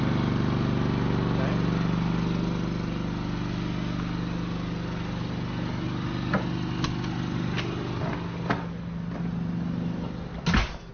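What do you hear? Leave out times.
Cummins 4500 inverter generator running steadily.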